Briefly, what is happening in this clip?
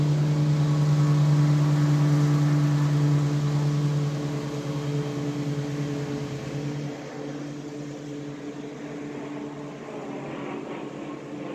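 Walk-behind lawn mower with a Honda 270cc 8.5 hp engine running steadily at constant speed while mowing.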